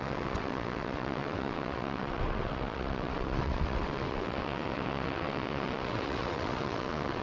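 Wind on the camera's microphone: a steady rushing noise with stronger gusts about three and a half seconds in and near the end.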